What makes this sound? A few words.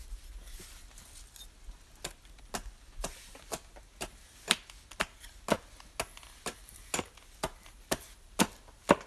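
hatchet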